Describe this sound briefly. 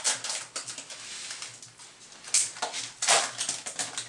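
A package's wrapping being handled and pulled at to open it: irregular crinkling and rustling.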